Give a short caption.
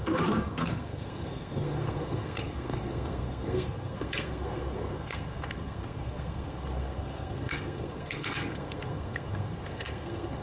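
Handling noise at a workbench: scattered small clicks and taps of plastic toy parts and wires being handled.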